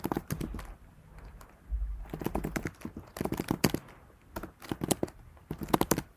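Typing on a computer keyboard: irregular bursts of quick keystrokes as a long terminal command is entered, with short pauses between the bursts.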